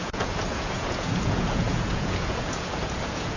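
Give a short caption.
Steady rain falling on a town street and on wet leaves, a continuous even hiss. A few short low rumbles rise above it.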